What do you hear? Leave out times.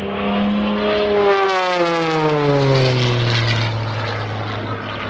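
MXS aerobatic monoplane's piston engine and propeller flying past.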